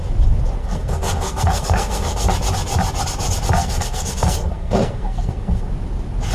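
Rusty steel lawnmower axle being sanded by hand with sandpaper: quick, even back-and-forth rubbing strokes that stop a little after four seconds in, with one louder stroke about five seconds in and lighter rubbing resuming near the end.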